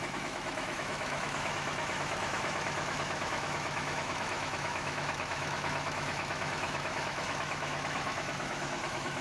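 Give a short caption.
Single-cylinder diesel engine of a mini tractor idling steadily, its fan and belt drive turning.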